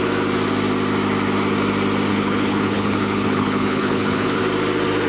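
The 3-liter V6 of a 1986 Nissan 4x4 pickup running steadily at a fast idle. The engine speed holds even, and the owner wonders whether the throttle is sticking.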